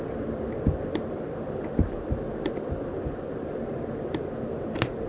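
Several faint, sharp clicks, spaced irregularly, over low room hiss, such as those of a computer being worked with mouse and keys.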